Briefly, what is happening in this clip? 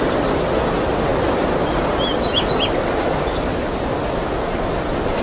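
Steady rushing wind over an open field, with small birds chirping in brief quick runs of high notes scattered throughout.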